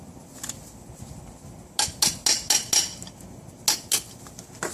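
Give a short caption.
Sharp metallic taps and clinks of hand tools working the pin out of a steel drum-brake shoe.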